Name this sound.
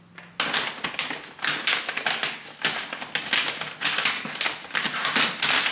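paper bag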